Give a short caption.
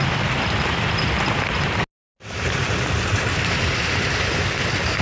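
Steady rain falling, a continuous even hiss with a few faint taps.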